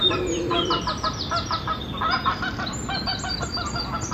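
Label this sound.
goose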